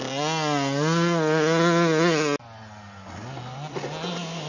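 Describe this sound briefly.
Motocross dirt bike engine revving under load.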